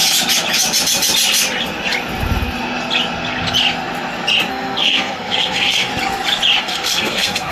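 Budgerigars chattering: a fast run of scratchy chirps in the first second and a half, then single chirps every half second or so. There is a low dull bump about two and a half seconds in.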